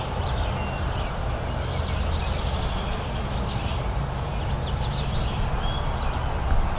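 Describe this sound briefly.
Wild turkey yelping.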